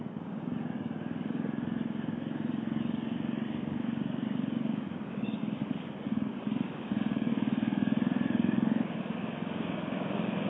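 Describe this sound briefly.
Distant diesel locomotive approaching with its train.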